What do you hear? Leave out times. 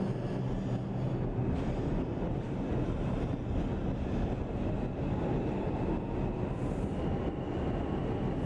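R142 subway train pulling out of an elevated station and running past.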